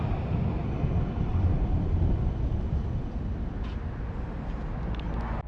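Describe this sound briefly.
CAF Urbos 3/5 low-floor tram running on street track and drawing into a stop, a steady low rumble of wheels on rail.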